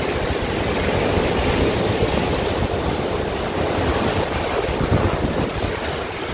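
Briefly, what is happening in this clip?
Sea waves breaking and washing in foam over shoreline rocks, with strong wind buffeting the microphone as a low rumble.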